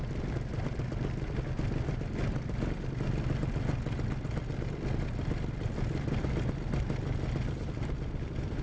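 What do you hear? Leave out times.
Paramotor's Solo two-stroke engine running steadily in flight, a constant low drone.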